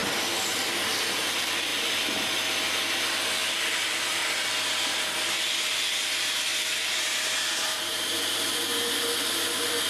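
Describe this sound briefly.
Festool CTL 26 dust extractor running with a steady hiss as its hose draws at the workpiece, while a cordless drill bores into the wood at times; a few faint knocks.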